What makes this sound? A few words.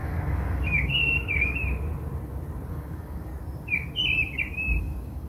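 bird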